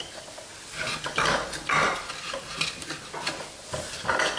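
Scattered clicks and knocks of steel parallel bar clamps and wooden boards being handled as the clamps are tightened around a square face frame, with one sharp knock about two seconds in.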